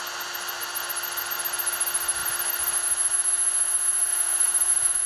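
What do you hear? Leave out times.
Cordless hand drill turning a carbide annular cutter through a steel plate at low speed, the motor whining steadily under load with a high, steady whine from the cut.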